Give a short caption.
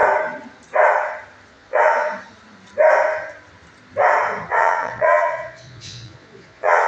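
Dogs barking in shelter kennels: sharp barks in quick runs of two to five with brief gaps, kept up over and over.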